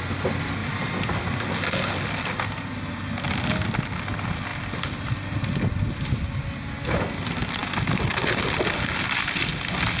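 Volvo 210 excavator's diesel engine running under load as it pushes over a large evergreen tree, with wood cracking and splintering. Branches crackle and crash in a dense burst over the last few seconds as the tree goes down into the brush.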